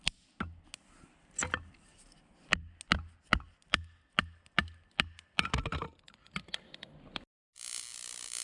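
Batoning kindling: a fixed-blade knife driven down through a block of light softwood by striking its spine with a wooden baton, about fifteen sharp wooden knocks at roughly two to three a second. It stops abruptly, and a steady hiss takes over near the end.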